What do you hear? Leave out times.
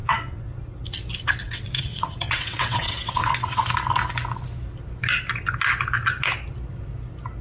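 Slime being pressed, stretched and mixed by hand: irregular sticky clicks, pops and short squelching crackles, some louder bursts among them, over a low steady hum.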